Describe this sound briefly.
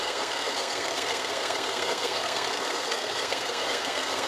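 Milling machine cutting a blue polyethylene block with a large end mill: a steady, dense cutting noise from the spindle and chips.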